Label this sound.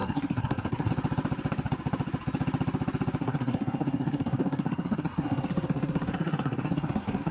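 mini bike engine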